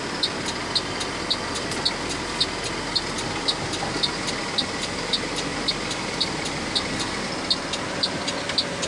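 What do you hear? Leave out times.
Engine and road noise from a vehicle driving slowly over cobbled streets, steady throughout.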